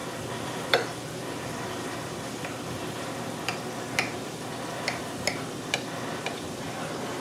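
A table knife cutting through a round of cornbread on a ceramic plate, the blade clicking sharply against the plate about eight times, loudest about half a second in, over a steady background hiss.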